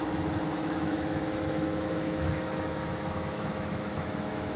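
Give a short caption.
A motor running steadily, with an even hum over a rough low rumble.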